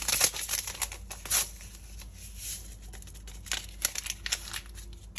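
A paper packet of vanilla crinkling and rustling as it is torn and emptied into a mixing bowl, with a few light, irregular clicks.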